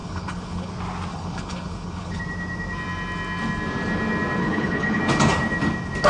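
Stockholm metro train at a station: a steady high tone rings over the car's low running hum, and near the end the sliding doors thud twice, about a second apart, the second thud the loudest.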